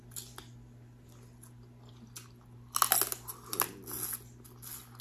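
Close-up mouth sounds of a person eating sauce-drenched seafood boil: chewing with soft wet clicks, and a louder cluster of smacks about two and a half seconds in.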